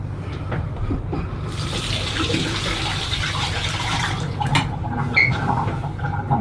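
Bathroom tap running for about three seconds, starting about a second in, followed by two sharp knocks.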